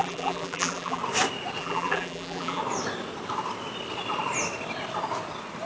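Domestic ducks giving soft, short quacks every second or so, faint, while small birds chirp briefly a few times.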